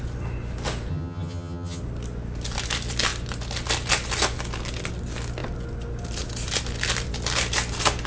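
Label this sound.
pack wrapper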